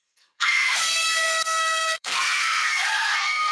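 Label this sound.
scream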